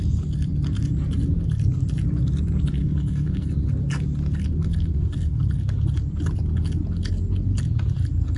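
Young pig eating cooked rice: irregular, crisp clicks of chewing and biting over a steady low hum.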